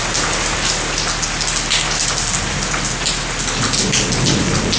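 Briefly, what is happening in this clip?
Heavy rain falling on the ground: a dense, steady patter of drops.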